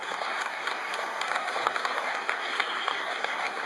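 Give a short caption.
Audience applauding.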